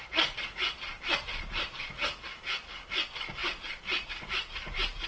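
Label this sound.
hand saw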